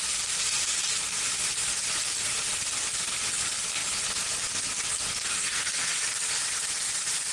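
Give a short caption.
Masala-coated catla fish steaks shallow-frying in hot oil in a flat pan.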